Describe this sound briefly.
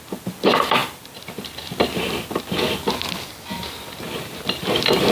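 Scattered light clicks and knocks.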